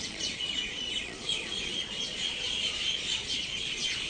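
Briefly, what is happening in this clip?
Many small birds chirping, short rapid calls overlapping without a break.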